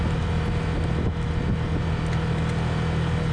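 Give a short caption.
Side-by-side UTV's engine running steadily under way.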